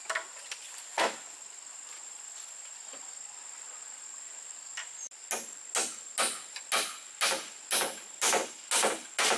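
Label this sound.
knocking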